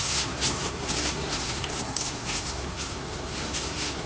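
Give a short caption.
Disposable plastic gloves rustling and crackling faintly as the hands roll a ball of cookie dough between the palms.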